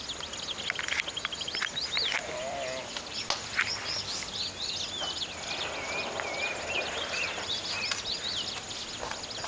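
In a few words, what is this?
birds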